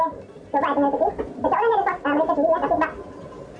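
A voice singing or humming a tune in short phrases about a second long, with held, wavering notes and brief pauses between them.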